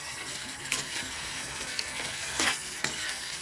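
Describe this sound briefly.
Whole shrimp and sliced green chilies sizzling in hot oil in a metal wok. They are stirred with a metal spatula that clicks and scrapes against the pan now and then.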